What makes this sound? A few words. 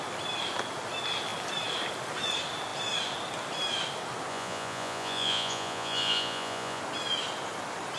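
bird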